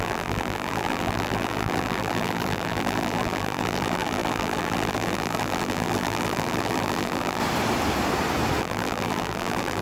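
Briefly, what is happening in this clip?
Ocean surf breaking steadily on the shore, with wind buffeting the microphone in low rumbles.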